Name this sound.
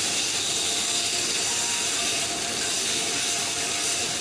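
steak sizzling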